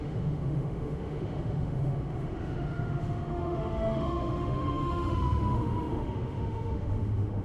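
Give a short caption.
Newag Impuls electric multiple unit running past at close range: a rumble of wheels and running gear under an electric motor whine of several tones that fall slowly and steadily in pitch as the train slows.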